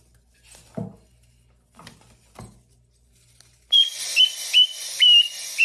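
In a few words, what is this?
parrot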